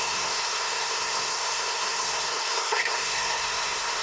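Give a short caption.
Sandblasting cabinet.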